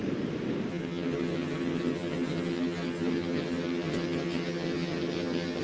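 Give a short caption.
Steady roar of ocean surf mixed with wind buffeting the microphone.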